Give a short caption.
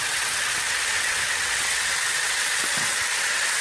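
Lamb flap pieces frying in an oiled wok, giving a steady sizzling hiss.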